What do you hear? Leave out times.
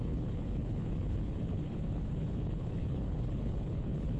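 Steady, loud rumble of Airbus A319-100 jet engines and airflow heard inside the passenger cabin during descent, with no changes or sudden sounds.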